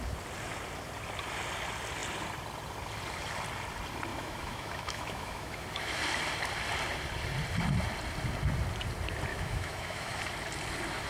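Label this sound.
birds, wind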